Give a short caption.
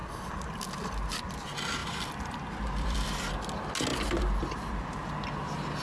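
Steady low hum of a car cabin, with low rumbles from passing traffic. There are a few small clicks and mouth sounds of someone eating.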